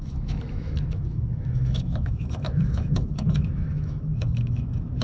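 Hands working a hose clip and plastic electrical connector onto the hoses of a truck's EVAP canister: scattered small clicks, taps and scrapes, irregular, over a low steady hum.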